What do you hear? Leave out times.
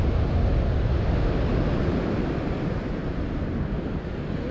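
Surf breaking and washing up a sandy beach in slow swells, with wind buffeting the microphone.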